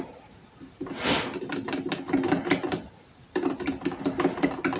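Wooden chopsticks tapping and scraping in a small glass dish of soy sauce: rapid light clicks in two spells of about two seconds each, with a short hiss about a second in.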